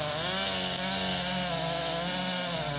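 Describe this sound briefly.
Two-stroke chainsaws cutting through thick logs, engines running at high revs, their pitch sagging and recovering as the chain bites into the wood.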